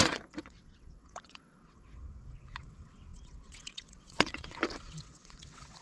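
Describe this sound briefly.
Hands sloshing and splashing in shallow muddy water, feeling for snails.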